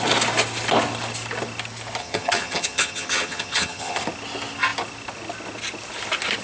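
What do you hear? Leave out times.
Scattered small clicks, taps and rustles of hands handling stiff irrigation wires and seating them in a sprinkler controller's push-in terminal strip.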